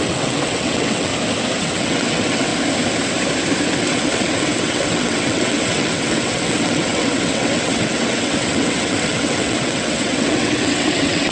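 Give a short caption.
Steady rush of water pouring through a small irrigation channel, an even hiss-and-roar.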